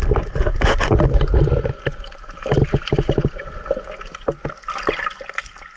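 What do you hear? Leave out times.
Water heard through an underwater camera.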